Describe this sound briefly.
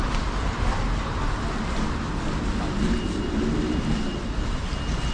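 Outdoor street ambience: a steady low rumbling noise of distant traffic.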